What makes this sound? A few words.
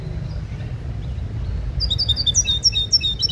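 songbird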